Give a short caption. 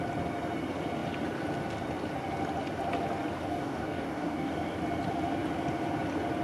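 Freight train of tank wagons rolling steadily across a steel girder railway bridge, with a faint thin whine from the wheels that comes and goes.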